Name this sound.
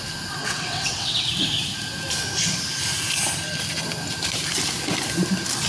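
outdoor ambience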